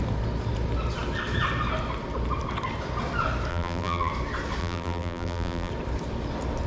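Shih Tzu puppy eating raw chicken meat from a hand: wet chewing and smacking. A few short, high squeaks come in the first half, over a steady low hum.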